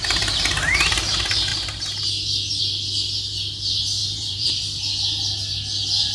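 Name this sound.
outdoor ambience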